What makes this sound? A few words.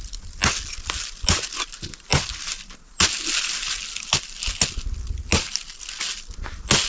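chopping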